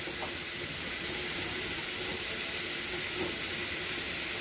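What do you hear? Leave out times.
Sliced turkey smoked sausage, onions and bell peppers frying in an oiled skillet, a steady sizzling hiss.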